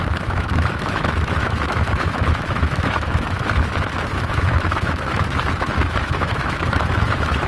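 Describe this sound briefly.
Steady road noise from a moving car, a low rumble of tyres and engine with a rushing haze of air over it.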